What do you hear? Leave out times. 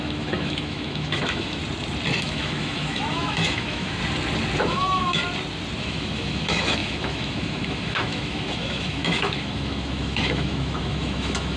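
Green papaya strips and pork stir-frying in a wok: a steady sizzle, broken by irregular clicks and scrapes of a utensil against the pan as the vegetables are stirred.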